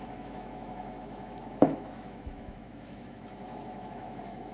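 A hand mixing and squeezing flour dough in a plastic bowl, with soft squishing and rubbing and one sharp knock a little under two seconds in, over a faint steady hum.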